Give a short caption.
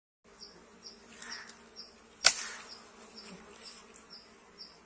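Honeybees massed on their exposed comb, buzzing as a steady low hum, with several sharp knocks scattered through it.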